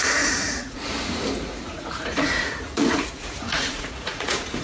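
Rustling and plastic knocks as an 8-week-old German Shepherd puppy delivers a small plastic basket to a hand, with one sharp knock about three seconds in and a few lighter taps after it.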